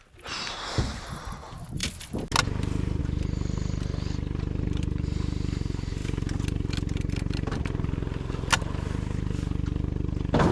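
A few knocks and rustling, then, from about two and a half seconds in, a Honda 90 hp four-stroke outboard running steadily under way. A brief louder noise comes near the end.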